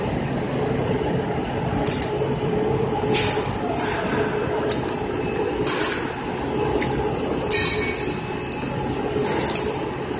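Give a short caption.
Sheet roll-up winding machine running steadily, winding white plastic sheet onto a roll: a continuous mechanical hum with a faint steady whine.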